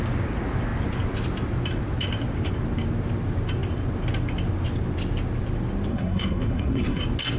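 Light, irregular metallic clicks and ticks as a bolt is worked by hand through the metal mounting bracket of a motorcycle sump guard, with one sharper click near the end.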